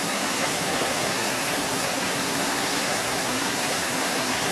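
Steady rush of white water pouring over boulders in a rocky river's small cascades below a waterfall.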